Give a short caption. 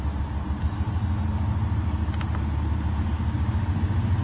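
Diesel engines of a pair of CSX GE wide-cab freight locomotives running under power as they pull a train slowly ahead, a deep steady rumble growing louder as the units come closer.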